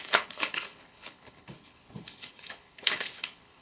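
Tarot cards being shuffled by hand: a quick run of card slaps, about four a second, through the first second, then a few scattered ones, with another short run about three seconds in.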